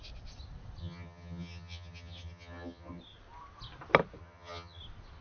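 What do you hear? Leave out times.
Knife chopping green chili peppers on a wooden cutting board: a quick run of sharp knocks that thins out into lighter, scattered knocks.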